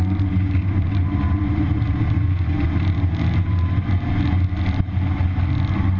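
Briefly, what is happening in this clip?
A 1991 Mazda Miata's 1.6-litre four-cylinder engine with stock exhaust, running at speed on track and heard from inside the cabin, with wind and tyre noise. The engine note rises and falls with the revs, and a few rattles come through from the car over bumps.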